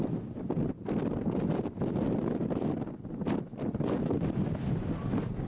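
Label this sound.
motorboat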